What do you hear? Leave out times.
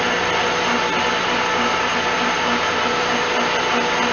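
Pratt & Whitney Model B 12 x 30 engine lathe running.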